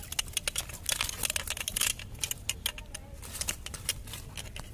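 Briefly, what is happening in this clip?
A hooked fish splashing at the water's surface as it is pulled in.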